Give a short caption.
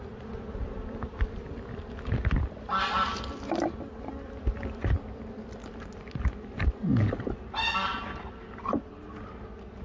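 Native Korean honeybees (Asian honeybees) buzzing at a box hive that a strong colony has filled right down to the floor, a steady low hum.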